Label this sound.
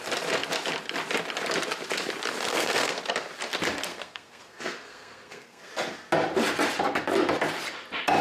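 mud pan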